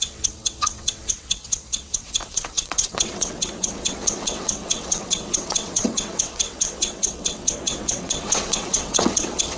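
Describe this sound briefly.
A clock ticking on a film soundtrack as a tension-building effect.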